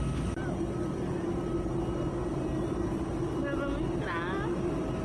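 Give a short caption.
Steady, loud airliner cabin noise: the low rumble of the jet engines and air system.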